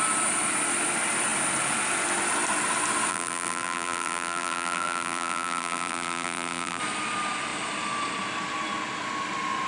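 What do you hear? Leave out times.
Vectrax vertical milling machine running, with a steady whine from its spindle drive. The whine's pitch rises slightly.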